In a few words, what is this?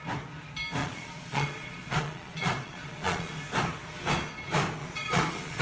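steam locomotive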